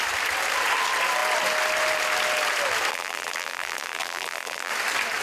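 Theatre audience applauding, with one long cheering call from the crowd from about one to two and a half seconds in.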